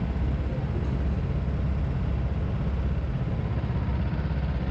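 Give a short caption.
Rental go-karts running slowly in a pit lane.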